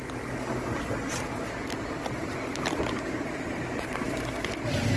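Engine and road noise heard inside the cabin of a moving Suzuki van: a steady low drone, growing louder near the end.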